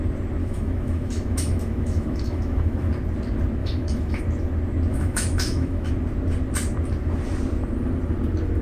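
Two kittens eating wet food from ceramic bowls: quick irregular smacking, chewing and lapping clicks over a steady low hum.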